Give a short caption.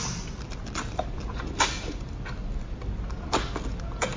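Close-up mouth sounds of eating marinated shrimp: irregular sharp wet clicks, sucks and smacks as the shrimp is sucked and bitten from its shell, about a dozen spread through the stretch.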